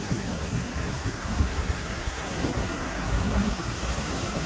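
Wind buffeting the microphone with an uneven low rumble, over the wash of small waves breaking on a sandy beach.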